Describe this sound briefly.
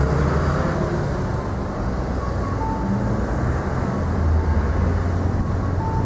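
Steady road traffic.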